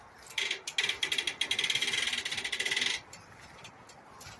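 Rapid run of metallic ratcheting clicks, a mechanism being worked at the car trailer's tongue, starting just under half a second in and lasting about two and a half seconds before stopping.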